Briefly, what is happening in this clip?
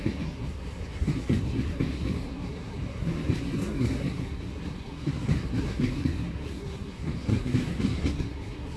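Empty freight wagons of a pulp train rolling past at speed.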